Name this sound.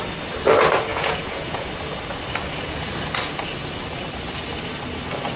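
screwdriver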